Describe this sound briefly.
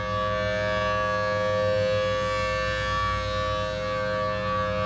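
Federal Signal B-Series Thunderbolt 1000T outdoor warning siren sounding its full alert, a steady two-note chord that holds its pitch.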